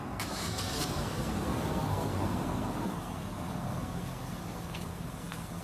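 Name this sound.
car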